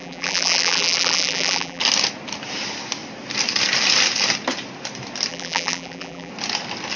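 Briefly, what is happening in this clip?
Clear plastic wrap crinkling in several bursts as hands work it off a printer, with a few light ticks and taps in between.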